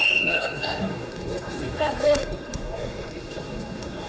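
Loud shouting in a wrestling arena: a sudden loud call right at the start, then further short shouts about two seconds in, over the hall's background noise.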